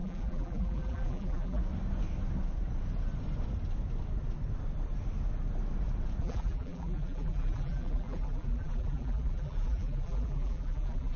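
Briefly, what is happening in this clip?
Inside a truck cab: the diesel engine running with road noise while the truck drives slowly on a dirt road, a steady low rumble.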